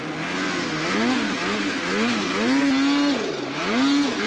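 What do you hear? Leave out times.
Snowmobile engine revving up and down over and over as the throttle is worked.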